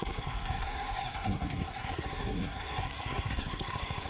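Royal Enfield Himalayan's single-cylinder engine running at low speed over rough ground, its exhaust beating in steady, rapid pulses.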